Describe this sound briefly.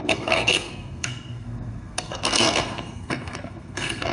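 Irregular clicks, knocks and scraping of fingerprint door lock parts being handled and fitted.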